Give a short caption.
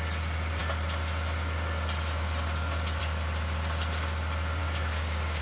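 Tractor engine running steadily at a constant speed with a loud, even low drone while pulling a side-delivery hay rake, with light clicking and rattling from the rake.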